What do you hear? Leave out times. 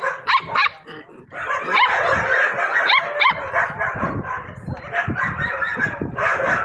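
A group of puppies yipping and barking in play, with many short, sharp calls and scuffling.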